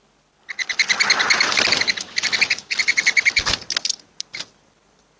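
Mourning doves' wings whistling in rapid pulses as doves flutter on and off the feeder, in two runs of about two seconds each, then a couple of last flaps near the end.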